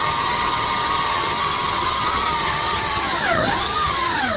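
FPV quadcopter's brushless motors whining steadily in several close high tones. In the last second and a half the pitch dips and climbs sharply twice as the throttle is worked through the manoeuvre.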